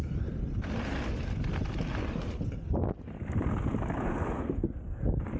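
2015 Norco Range full-suspension mountain bike descending a dirt trail: tyres rolling over the dirt and the bike rattling and knocking, under wind buffeting the microphone. The noise eases briefly about three seconds in, then picks up again.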